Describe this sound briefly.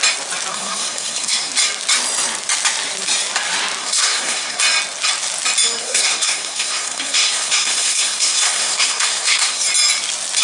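A thick wagyu beef tenderloin searing on a teppanyaki hotplate.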